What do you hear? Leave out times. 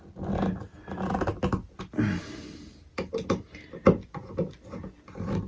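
Hand screwdriver turning screws in a white oak and epoxy board: faint, irregular creaks and scrapes.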